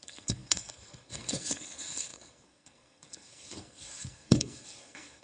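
Handling noise from the recording phone being moved: a string of clicks, knocks and rustles, with one loud thump a little over halfway through.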